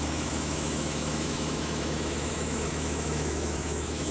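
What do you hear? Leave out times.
Baker 3665D band sawmill running steadily, its diesel engine humming under the hiss of the band saw as it saws cedar into 6x6 beams.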